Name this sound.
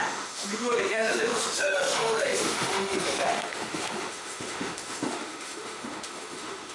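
speech, hoofbeats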